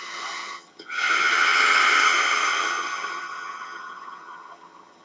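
A person breathing close to the microphone: a short breath in, then about a second in a long, loud breath out that fades away over about four seconds.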